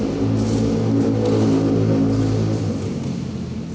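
A low, steady engine hum that swells about half a second in and fades away around three seconds in, like a motor vehicle passing by.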